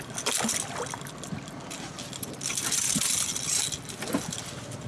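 A striped bass being landed into an aluminium boat: splashing water and the fish thrashing on the metal deck, in two sudden noisy bursts, a short one about half a second in and a longer one around three seconds in.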